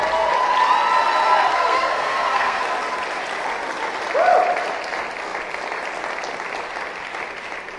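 Audience applause that slowly dies away, with a few voices calling out over it, one louder call about four seconds in.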